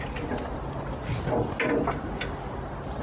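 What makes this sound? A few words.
knocks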